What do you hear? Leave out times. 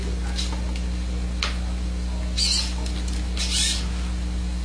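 Hobby servos of a delta robot arm buzzing in short bursts as the arm moves checker pieces.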